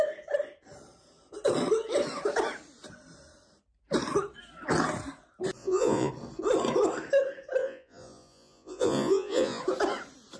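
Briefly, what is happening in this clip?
Two women coughing and laughing in repeated fits, close to the microphone.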